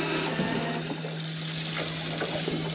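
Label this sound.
fishing reel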